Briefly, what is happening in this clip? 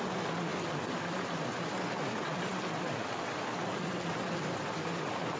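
Recorded rain: steady, even rainfall with a patter of drops.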